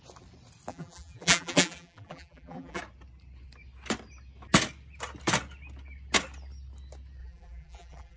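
Sharp clacks and knocks of a portable gas camp stove and its carrying case being opened and handled on a slatted folding table: about seven hard knocks spread over several seconds.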